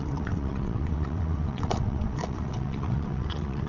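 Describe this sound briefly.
Raccoons eating dry pet-food kibble close to the microphone: a steady run of sharp, irregular crunches and clicks as the pellets are bitten and chewed, over a constant low rumble.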